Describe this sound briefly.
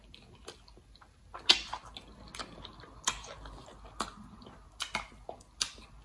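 Wet chewing, lip smacks and finger sucking as soft egusi soup is eaten by hand, heard as scattered short, sharp clicks.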